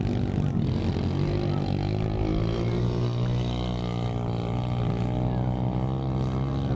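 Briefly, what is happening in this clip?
Small pit bike engines running steadily for the whole stretch, their pitch stepping up and down with the throttle, with people talking over them.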